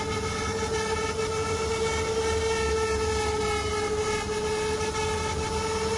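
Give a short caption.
CNC router spindle whining steadily as its tapered bit carves a relief into a wooden panel, over a hiss of cutting. The pitch dips and recovers slightly as the cutting load changes.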